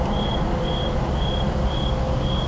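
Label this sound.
cricket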